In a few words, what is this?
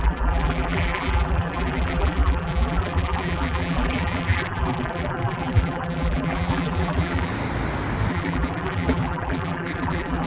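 river and traffic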